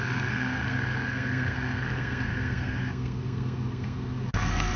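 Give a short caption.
Model railway locomotives running on the layout's track.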